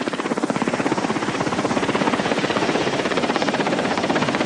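Helicopter in flight, its rotor blades beating in a rapid, even chop that builds a little over the first two seconds, then holds steady.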